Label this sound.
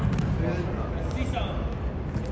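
crowd shouting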